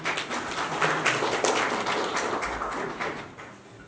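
Audience applause: many hands clapping, swelling about a second in and dying away before the end.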